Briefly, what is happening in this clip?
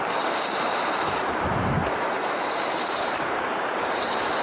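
Wind rushing over the microphone in a steady noise, with two short low buffets.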